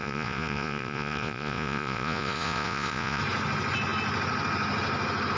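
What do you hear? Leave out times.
KOEL Green diesel generator set running steadily inside its acoustic canopy, with an even engine hum.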